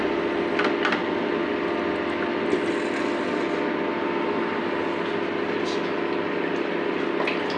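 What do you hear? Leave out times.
Raw bone-in meat and spices being mixed by hand with a spoon in a metal pot, with wet squishing and a few light clicks against the pot, over a steady background hum.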